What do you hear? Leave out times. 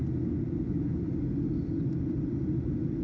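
Cabin noise of a Boeing 737-800 in flight, heard from a window seat: the CFM56-7B engines and the airflow over the fuselage make a steady, low, even noise.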